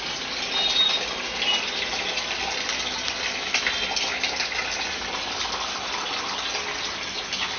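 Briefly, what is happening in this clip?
A steady rush of running water.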